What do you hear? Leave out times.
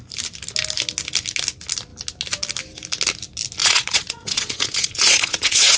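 Crinkling and crackling of a trading-card pack's foil wrapper as it is handled and torn open.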